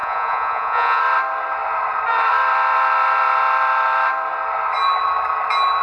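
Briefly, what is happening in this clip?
Diesel locomotive horn sound from a model SD40: two short blasts.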